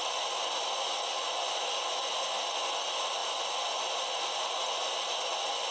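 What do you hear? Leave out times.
Primus EtaPower MF stove burner running on an isobutane gas canister, a steady loud hiss, with the pot of water on it at a rolling boil.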